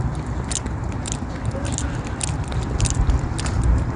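Footsteps on a paved path, a sharp crunchy step about every half second to second, over a low rumble on the microphone.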